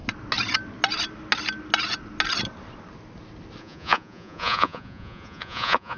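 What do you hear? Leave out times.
A cleaver slicing through onions and striking a wooden cutting board.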